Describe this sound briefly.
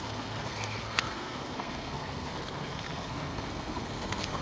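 Garden stream water trickling steadily over stones, with short bird chirps scattered throughout and a few sharp clicks.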